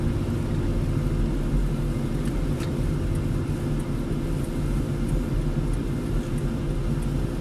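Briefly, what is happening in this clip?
Car driving on a snow-covered road, heard from inside the cabin: a steady low rumble of engine and tyre noise with a faint constant hum.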